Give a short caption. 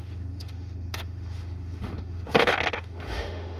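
Metal hand tools being handled and set down.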